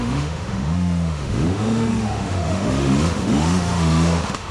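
Enduro motorcycle engine revving up and down, its pitch rising and falling again and again, about once a second, as the throttle is worked.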